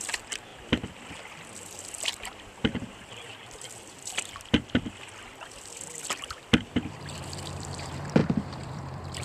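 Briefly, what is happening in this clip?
Open canoe being paddled: a wooden paddle dips and splashes, with short knocks against the hull at irregular intervals over a steady rush of river water.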